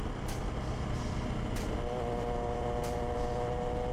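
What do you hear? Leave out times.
Suzuki GSX-R sport bike's engine running while the bike is ridden, heard from the rider's seat over steady wind rush.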